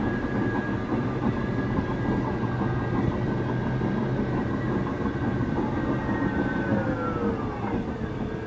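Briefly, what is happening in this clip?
CAT D6 bulldozer working.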